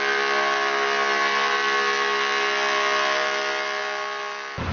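Pulling truck's engine held at full throttle while dragging a weighted sled, a loud, steady drone at one even pitch. It cuts off suddenly near the end.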